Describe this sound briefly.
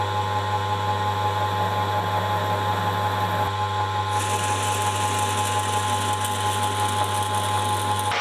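Old Craftsman metal lathe running under power, with a steady motor hum, while a cast-iron blank is centre-drilled, drilled with a twist drill and bored.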